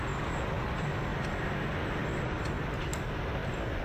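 Steady street traffic noise: motorbike and car engines and tyres, heard from a vehicle moving in the flow of traffic, with a heavy low rumble.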